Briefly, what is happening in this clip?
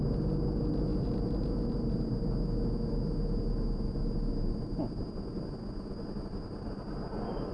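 Car engine and road noise heard inside the cabin.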